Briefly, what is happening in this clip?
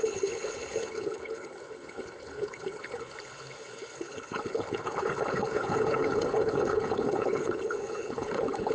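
Underwater sound over a shallow coral reef: a continuous wash of moving water with dense fine crackling, swelling louder and fading back a few times.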